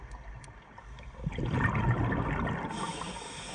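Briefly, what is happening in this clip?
A scuba diver breathing through a regulator underwater.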